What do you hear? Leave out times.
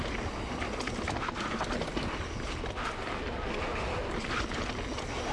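Mountain bike riding fast down a rocky dirt trail, heard from a camera mounted on the rider or bike: wind buffeting the microphone, tyres crunching over dirt and stones, and the bike rattling over bumps.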